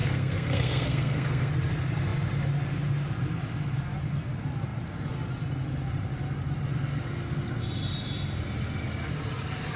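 A vehicle's engine running steadily, a constant low hum from inside the cab.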